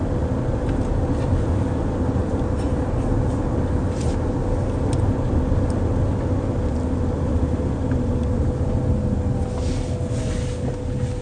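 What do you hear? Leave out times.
Road and tyre noise inside a moving Waymo self-driving minivan.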